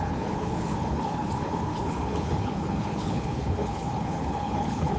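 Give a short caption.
Kawasaki C151 metro train running on elevated track, heard from inside the car.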